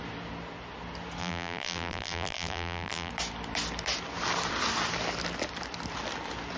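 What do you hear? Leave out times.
Plastic poly mailer bag crinkling and being torn open by hand, with many small sharp crackles and rustles.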